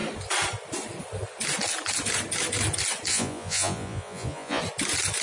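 Camera shutters clicking in quick irregular runs, several photos taken in succession during a posed handover of a document.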